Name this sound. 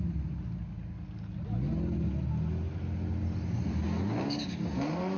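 car engine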